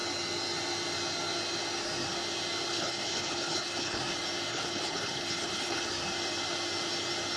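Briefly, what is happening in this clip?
LPKF ProtoMat S62 circuit-board milling machine with its high-speed spindle running, milling copper traces into a printed circuit board. It makes a steady whine over a rushing hiss.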